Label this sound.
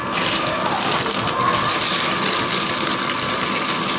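plastic packaging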